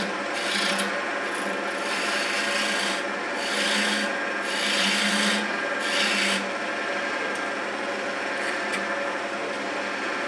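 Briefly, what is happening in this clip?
A turning tool cuts a spindle on a running wood lathe in a series of passes with short breaks between them.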